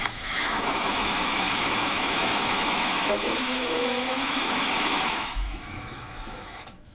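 White noise playing from a phone speaker: a steady hiss for about five and a half seconds that cuts off suddenly. Partway through, faint wavering sounds ride on top of the hiss; the person who recorded it calls them a vibration picked up by the microphone that sounds like a voice.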